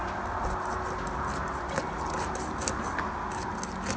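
Scattered faint, sharp, wet clicks and crackles of hands pulling and working at the skin and flesh of a plucked rooster carcass, beginning about one and a half seconds in, over a steady low background noise.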